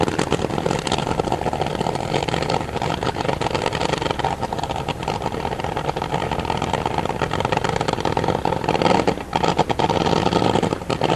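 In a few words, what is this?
funny car engine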